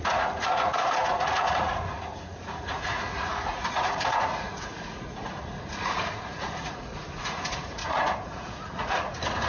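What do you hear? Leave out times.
Wooden ladder being lowered into a stone well, knocking and scraping against the stone wall in an irregular string of knocks.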